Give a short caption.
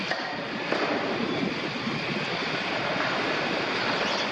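Liebherr 974 demolition excavator's diesel engine running under load while its shear works the steel of an oil tank, with metal grinding and brief high squeals of steel on steel.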